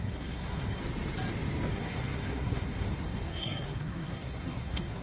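Chowmein noodles sizzling on a large flat iron griddle (tawa), a steady hiss over a constant low rumble.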